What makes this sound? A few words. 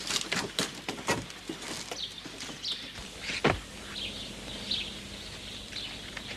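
bird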